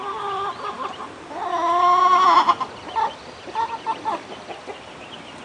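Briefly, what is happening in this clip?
Chickens calling.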